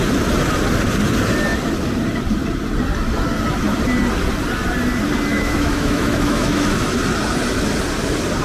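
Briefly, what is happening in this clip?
Ocean surf washing onto a beach, a steady wash of noise, with wind rumbling on the microphone.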